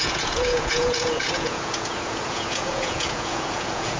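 A dove cooing, a short rising-and-falling note followed by a longer held note, under light metallic clicks of roof-rack bolts and hardware being handled during the first second and a half.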